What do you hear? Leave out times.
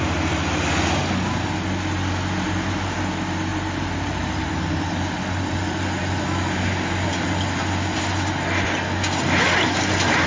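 Diesel engine of a tracked auger drilling rig running steadily.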